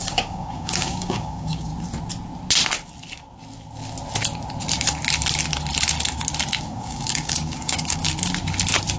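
Rubber balloon filled with clay being handled, torn open and peeled off the clay, making close crackling and tearing, with one loud sharp snap about two and a half seconds in.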